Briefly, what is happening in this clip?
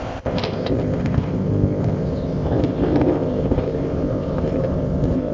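Vehicle engine and road noise, running steadily as heard from inside a moving vehicle.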